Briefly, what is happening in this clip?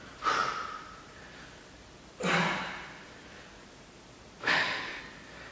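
A man's sharp, forceful breaths out, one with each press-up.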